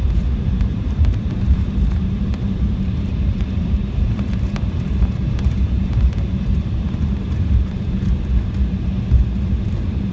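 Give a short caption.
Cabin noise of an Embraer 190 jet taxiing: a steady low rumble and hum from its turbofan engines at taxi power, with a faint high whine over it.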